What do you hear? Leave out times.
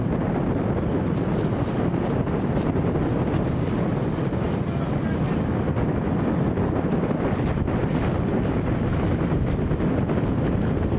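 Steady wind buffeting the microphone on a moving motorcycle, a heavy low rumble, with the bike's running and road noise mixed in.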